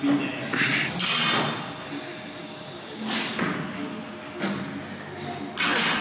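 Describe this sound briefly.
Several short, sharp bursts (forceful breaths and clinks of the bar and bumper plates) as a lifter performs clean pulls with a 95 kg barbell, over a low steady background of gym voices.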